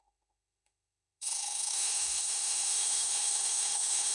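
Milwaukee Fuel cordless electric ratchet running for about three seconds, starting about a second in, as it backs a bolt out of a BMW N42 exhaust VANOS unit. It runs as a steady motor whine and stops abruptly.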